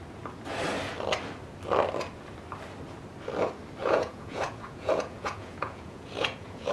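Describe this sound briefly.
Carving knife shaving raw birch.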